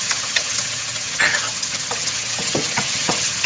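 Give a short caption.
Chopped tomatoes, onion and garlic sizzling in oil in a frying pan, with a steady hiss. A cooking utensil clicks and scrapes against the pan as they are stirred.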